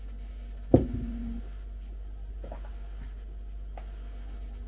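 A ceramic mug set down on the table with a single dull knock about a second in, followed by a few faint small clicks over a low steady room hum.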